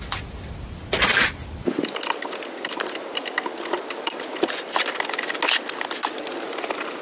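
Hands handling bicycle parts during disassembly: a short rubbing burst about a second in, then many faint, irregular clicks and ticks of metal parts and cable being worked.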